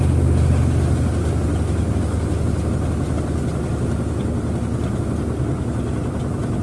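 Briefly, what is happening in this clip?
Electrolux Turbo 15 kg top-loading washing machine in its spin cycle, the basket whirling at speed with a steady low hum from motor and drum.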